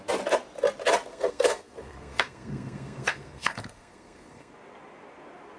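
Cauliflower rubbed against a handheld flat metal grater on a wooden tray, a quick run of rasping strokes about four a second. Then a few single sharp knife strikes on a wooden cutting board as a red onion is sliced.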